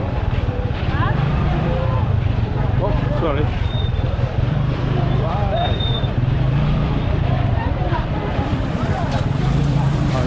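Busy street crowd: many voices talking and calling at once around a steady low engine hum from motor traffic close by, which eases off and comes back a few times. Two short high whistle-like tones sound around the middle.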